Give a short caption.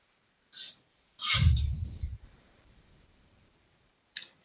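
A few short hissy, breath-like noises picked up close to a microphone.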